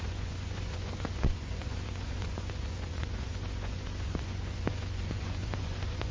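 Surface noise of an old optical film soundtrack: a steady hiss and low hum with scattered clicks, and one louder pop about a second in.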